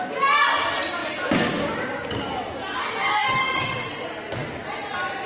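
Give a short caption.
Volleyball rally in an echoing gymnasium: a few sharp hits of the ball.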